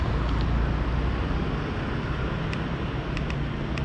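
Busy street traffic: a steady low rumble of vehicle engines running and passing, with a run of short high ticks in the second half.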